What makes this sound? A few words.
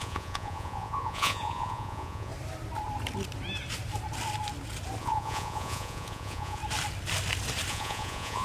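animal calls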